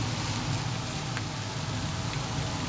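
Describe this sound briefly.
Thick 200 g burger patties sizzling on a hot grill.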